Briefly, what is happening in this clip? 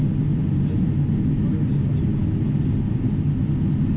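John Deere S780 combine running steadily under load while harvesting corn: a deep, even engine and machinery rumble.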